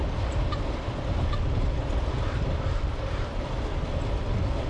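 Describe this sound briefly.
Wind rushing over an action camera's microphone on a moving bicycle: a steady, buffeting low rumble with scattered faint ticks.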